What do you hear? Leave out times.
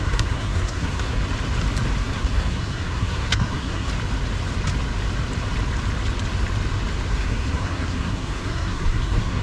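Steady rain falling, with scattered drops ticking sharply, over a steady low rumble.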